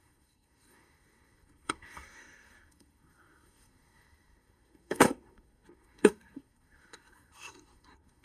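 Metal parts of a Holbrook lathe apron knocking and clinking as they are handled and fitted by hand: a sharp knock about two seconds in, two loud clanks about a second apart in the middle, then a few light clicks.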